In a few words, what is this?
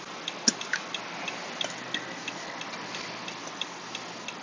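spoon and saucepan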